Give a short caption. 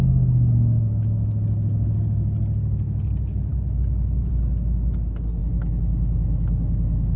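Pickup truck engine and tyre rumble heard from inside the cab while driving in four-wheel drive on an icy gravel road.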